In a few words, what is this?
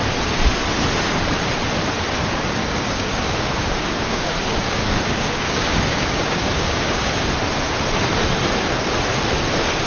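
waterfall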